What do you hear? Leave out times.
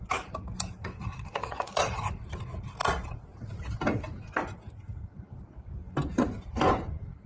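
Irregular clicks, knocks and light metallic clinks of a rusty pressed-steel toy truck cab and its grille being handled and pulled apart.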